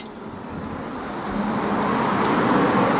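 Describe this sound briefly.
A road vehicle approaching.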